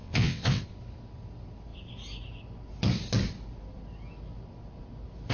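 Punches landing on a hanging tyre: dull thuds in quick pairs about a third of a second apart, three pairs in all.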